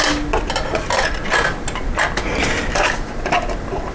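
A single sharp snap as the mini PC's tight-fitting cover panel pops free, with a brief ring after it, followed by light clicks and rustling handling noise as the panel is lifted open.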